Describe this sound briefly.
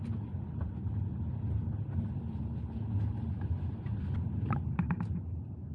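Car cabin rumble and tyre noise while driving along a wet, debris-strewn mountain road.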